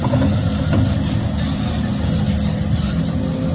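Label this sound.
vehicle engine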